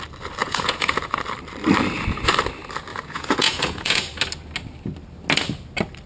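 Irregular plastic clicks and clatter of batteries being fitted into a toy slot-car set's hand controller, with a couple of louder knocks in the second half.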